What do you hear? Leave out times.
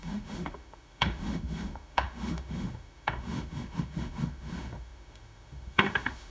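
Rolling pin rolled back and forth over a plastic lace placemat on a soft clay slab, pressing the lace pattern into the clay: about seven strokes of a low rumbling roll with a fine rapid patter, several starting with a sharp click.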